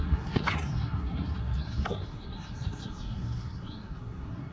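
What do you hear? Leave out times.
Small birds chirping and singing.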